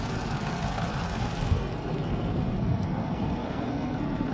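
2010 Dodge Charger police-package engine idling steadily, heard up close with the hood open. The higher hiss drops away about two seconds in.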